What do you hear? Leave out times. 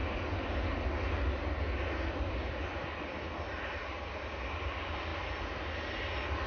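Boeing 737-800's CFM56-7B turbofan engines at taxi power.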